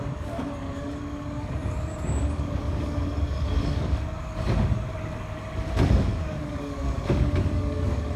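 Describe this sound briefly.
Mack diesel garbage truck manoeuvring.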